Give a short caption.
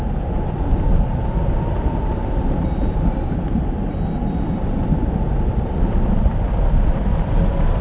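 Wind rushing over the microphone of a hang glider in flight: a heavy low buffeting with a steady, slightly wavering whistle. Faint short high beeps come in runs now and then.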